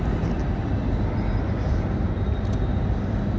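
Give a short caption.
Steady road and engine noise inside the cabin of a car cruising on a highway, a low, even noise from tyres and engine.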